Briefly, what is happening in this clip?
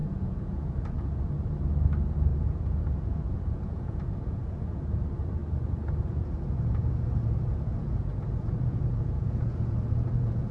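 Amtrak California Zephyr passenger train rolling along, heard from inside the car as a steady low rumble with a few faint clicks.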